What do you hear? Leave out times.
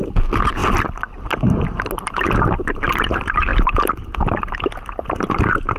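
Muffled underwater sound through a camera housing: irregular gurgling and water rushing, with scattered knocks and scrapes as a speared fish is gripped and handled on the spear shaft.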